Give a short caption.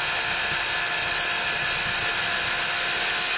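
Portland 14-inch, 9-amp corded electric chainsaw cutting through a log. Its motor whine drops in pitch each time the chain bites into the wood and rises again as the load eases.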